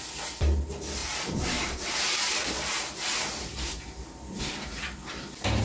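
A cloth rubbing and wiping the inside of a white wall cabinet. Two sharp knocks against the cabinet board, about a second in and near the end, are the loudest sounds.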